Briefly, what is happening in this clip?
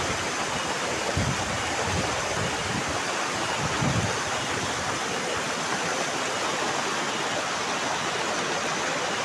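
Steady rushing of a tall waterfall pouring into a rocky pool, an even roar of falling water. A few brief low thumps come through it.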